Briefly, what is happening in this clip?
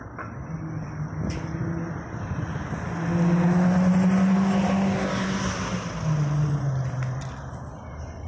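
Road traffic passing close.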